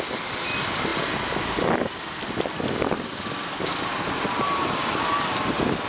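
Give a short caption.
Motorcycle or scooter riding through city traffic: steady engine, road and traffic noise with uneven surges in loudness.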